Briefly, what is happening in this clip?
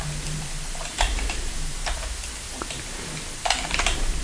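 Typing on a computer keyboard: irregular clusters of key clicks separated by short pauses.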